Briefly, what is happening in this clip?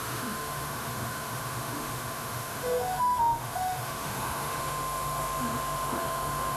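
Electric dog grooming clipper running with a steady buzz while trimming a toy poodle's coat.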